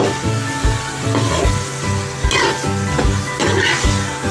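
A spoon stirring sliced onions into a tomato masala paste in a metal pot, knocking and scraping against the pot every second or so, over a steady light sizzle.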